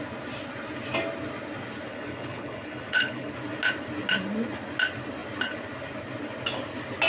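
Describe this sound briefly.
Metal spatula scraping and clinking against a wok and a ceramic plate as fried noodles are dished up. There are a few light scrapes early on.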